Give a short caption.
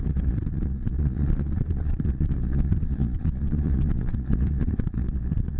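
Motorcycle cruising at highway speed: a steady, dense low rumble of wind buffeting and road noise with the engine running evenly underneath, no gear changes or revving.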